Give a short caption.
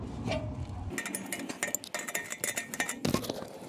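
Hand tools clinking and knocking against a car's steel exhaust pipe and clamps: an irregular run of sharp metallic clicks and clanks.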